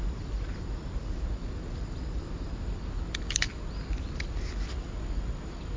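Steady low rumble of outdoor background noise, with a quick cluster of short, high chirps about three seconds in and one more a second later.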